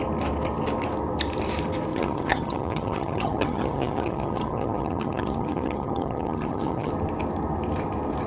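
Close-miked chewing of a mouthful of poutine (fries, cheese curds and gravy): a dense, steady run of small clicks and mouth noises with no pauses.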